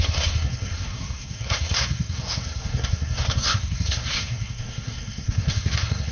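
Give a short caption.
A small motor running steadily.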